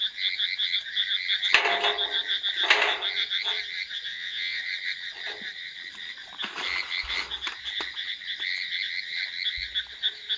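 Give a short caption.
Dense chorus of frogs calling, a fast pulsing trill that keeps up without a break.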